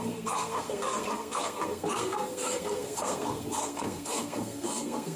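Large tailor's shears cutting through dark suit cloth on a cutting table, in steady, regular snips about twice a second.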